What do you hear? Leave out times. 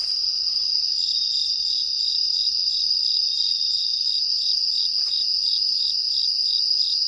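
Night chorus of singing insects.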